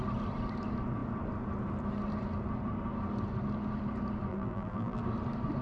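Outboard motor idling with a steady, even hum, and a few faint ticks over it.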